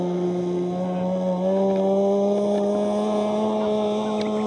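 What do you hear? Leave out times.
Glow-plug engine of a Musashino Otenba GP RC model airplane running at high revs, a steady buzz as the plane rolls across grass on its take-off run.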